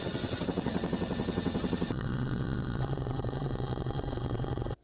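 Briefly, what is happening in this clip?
Chinook tandem-rotor helicopter running loud, a steady turbine drone over a fast rotor beat, broken by two brief cuts.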